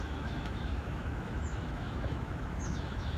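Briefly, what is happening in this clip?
Songbirds singing.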